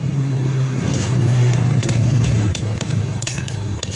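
A vehicle engine passing close by, its low hum growing louder for about two seconds and then fading, with a few sharp clicks of metal cutlery against a plate in the second half.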